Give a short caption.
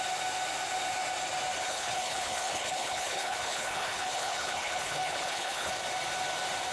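HPE ProLiant DL380p Gen8 server's cooling fans running during the power-on self-test at boot.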